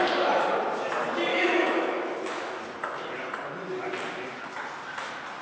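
Table tennis rally: a run of sharp clicks as the plastic ball is struck by the bats and bounces on the table, with voices in the background early on.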